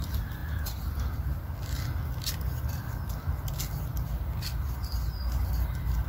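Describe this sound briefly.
Swiss Army knife awl twisting into a wooden stick to bore a hole through it, giving faint scrapes and small creaks and clicks over a low steady rumble.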